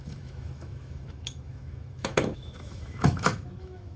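Metal clinks and clatter of a socket wrench and its socket being handled on the nut of a Lambretta scooter's clutch hub: two short bursts of clinking about a second apart.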